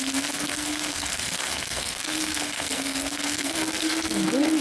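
Tofu sisig sizzling on a hot cast-iron sizzling plate: a steady crackling hiss dotted with fine pops. A faint low tone wavers underneath near the end.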